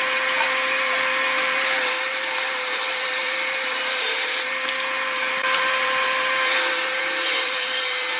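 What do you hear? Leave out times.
Table saw running with a steady hum while a board is fed through it on a jig, the blade cutting wood.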